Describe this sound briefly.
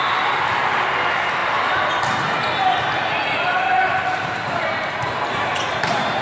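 Reverberant babble of many overlapping voices in a large indoor hall, with a few sharp smacks of volleyballs being hit or bouncing.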